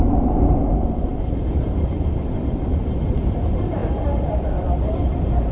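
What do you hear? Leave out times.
MTR West Rail Line electric train pulling out of the platform: the traction motors' whine climbs in pitch as it gathers speed over a steady heavy rumble.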